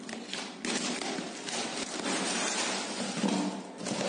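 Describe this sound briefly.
A taped cardboard shipping carton being handled and pulled open by hand: stretches of scraping and ripping noise with sudden starts and stops, and a few thuds.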